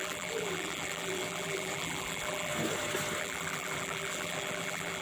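Cabbage and fish-head khar simmering in an iron kadai over a gas flame, a steady, even hiss with no clear beat.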